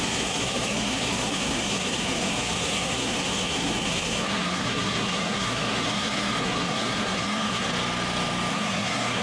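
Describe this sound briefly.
Air-cooled twin-cylinder engine of a home standby generator, a freshly installed replacement, running steadily at constant governed speed just after its first start.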